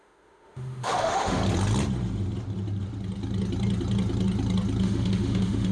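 A vehicle engine starting about a second in, with a short loud burst as it catches, then settling into a steady idle.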